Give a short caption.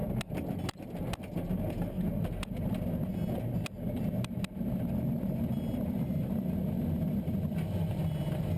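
Takeoff roll of a Schweizer 1-34 glider on aerotow over grass: a loud, steady engine-and-wind rumble from the tow plane pulling ahead, with the glider's wheel knocking and rattling over the bumpy ground.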